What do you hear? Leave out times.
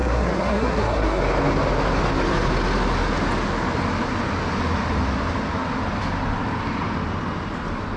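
A car, a dark SUV, drives slowly past close by and moves away.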